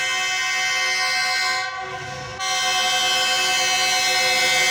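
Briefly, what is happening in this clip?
Pakistan Railways GEU-20 diesel locomotive sounding its horn nonstop as it approaches.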